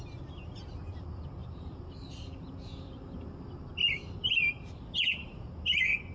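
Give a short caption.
American robin singing: three runs of short, clear notes, four to six notes each, separated by long pauses, over a steady low background rumble.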